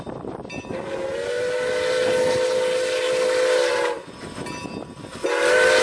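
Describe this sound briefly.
Steam whistle of Milwaukee Road 261, a 4-8-4 Northern steam locomotive, sounding a chord of several tones in long loud blasts for the grade crossing.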